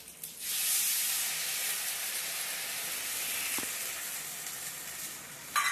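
Water poured into a kadai of hot oil with curry leaves and sugar bursts into loud sizzling about half a second in, then settles to a steady hiss that slowly dies down. A short metallic clink comes near the end.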